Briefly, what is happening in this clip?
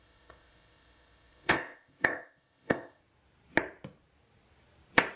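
Chef's knife slicing through a peeled pear and striking the cutting board: two faint taps.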